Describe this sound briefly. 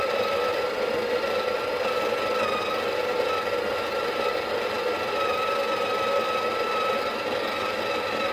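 Breville Barista Pro espresso machine's vibratory pump pushing water through the locked-in portafilter.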